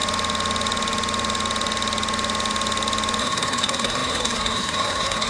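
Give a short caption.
Film projector running: a steady whir from its motor and fan, with a constant hum and a thin steady whine, unchanging throughout.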